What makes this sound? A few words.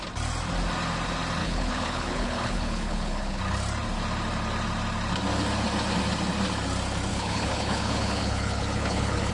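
tractor engine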